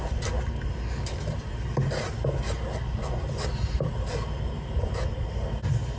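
Wooden spoon stirring a thick, chunky mixture of half-frozen strawberries, cranberries and sugar in a stockpot, with a soft scraping, rubbing sound and two sharper knocks about two and four seconds in.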